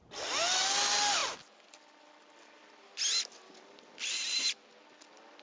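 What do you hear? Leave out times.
Battery-powered chainsaw triggered in five short bursts, its electric motor whining up to speed and winding back down each time.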